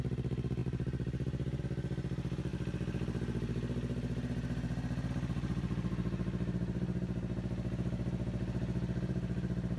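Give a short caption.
2018 Kawasaki Ninja 400's parallel-twin engine, just started, idling steadily.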